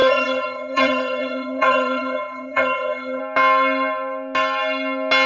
Longny au Perche
Chapelle Notre Dame de Pitié
Volée